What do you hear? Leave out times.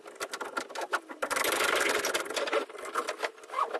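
Irregular short bursts of clattering, scraping and rattling from timber wall framing and board sheathing work, with brief quiet gaps between.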